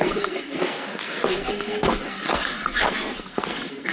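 Footsteps walking down a paved garden path, about two steps a second.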